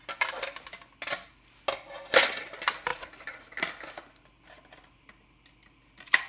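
Film reels and a film can being picked up and set down, a string of irregular clinks and knocks with two louder knocks, one about a third of the way in and one near the end.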